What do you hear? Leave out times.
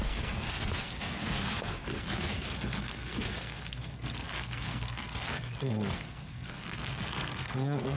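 Plastic trash bags and food packaging crinkling and rustling continuously as a gloved hand rummages through them, with a few low thumps as items shift.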